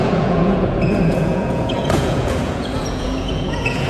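Badminton rackets striking the shuttlecock: sharp hits right at the start, about two seconds in and near the end, with the high squeak of court shoes between them.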